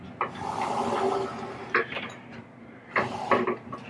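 A pinball machine cabinet on furniture sliders being pushed across carpet: a soft rubbing slide with a few light knocks from handling the cabinet.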